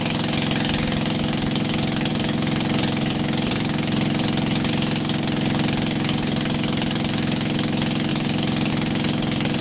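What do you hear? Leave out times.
Generac NP-40G propane generator being started: a few small clicks.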